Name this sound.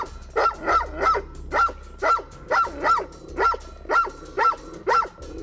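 dog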